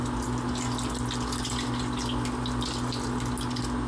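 Thick marinade poured from a bowl onto raw beef in a stainless steel pot: faint wet splatters and drips. A steady low hum runs underneath.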